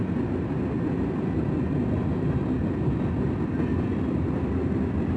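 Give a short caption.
Freight train cars rolling past close by.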